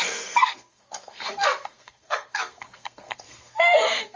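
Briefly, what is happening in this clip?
Domestic cat meowing in several short, wavering calls, with its head stuck in a cardboard tissue box.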